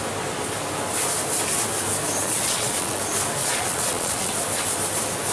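Marker drawing being wiped off a plastic-covered chart sheet with quick back-and-forth rubbing strokes. The rubbing starts about a second in and stops near the end.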